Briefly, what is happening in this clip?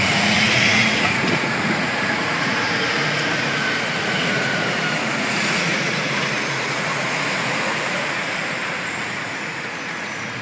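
Steady city road traffic, cars and heavier vehicles passing.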